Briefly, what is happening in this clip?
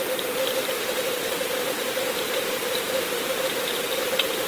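Underwater camera recording from inside its waterproof housing: a steady hiss with a constant low hum, and a few faint scattered ticks.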